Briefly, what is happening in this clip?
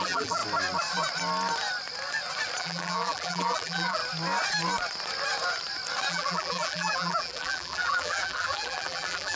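Many Canada geese honking at once from a flock circling in to land, calls overlapping without a break.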